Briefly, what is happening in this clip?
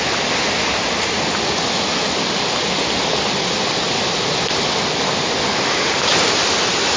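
Steady rushing of a waterfall, an even wash of falling water.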